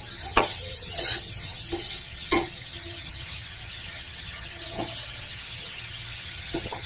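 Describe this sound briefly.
Cut vegetables (potato, brinjal, gourd) sizzling in hot oil and spice paste in a metal karahi, with a spatula scraping and knocking against the pan as they are stirred.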